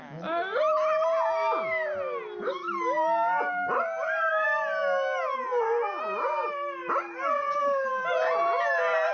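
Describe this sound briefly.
Several dogs howling together in a drawn-out chorus, their overlapping voices sliding up and down in pitch.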